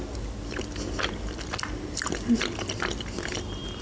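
Close-miked chewing of boiled pelmeni dumplings with cheese sauce, with short wet mouth clicks scattered through.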